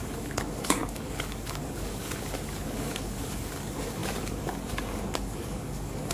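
Hands crushing and crumbling gym chalk blocks in a bowl of chalk powder: a steady soft crunching and rustle of powder, broken by sharp cracks of chunks snapping, the loudest about a second in.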